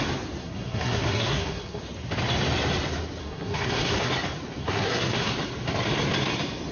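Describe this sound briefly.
Freight train of tank cars rolling over a railroad diamond crossing.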